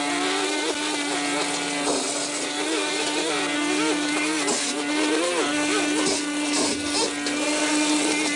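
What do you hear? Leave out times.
Small petrol engine of lawn-care equipment running steadily at high speed.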